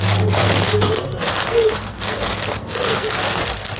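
Thin plastic shopping bag crinkling and rustling in irregular bursts as a cat noses into it and pushes it around.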